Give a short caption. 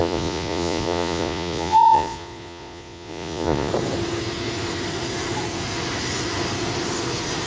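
Electric train running through the railway yard with steady rail and running noise.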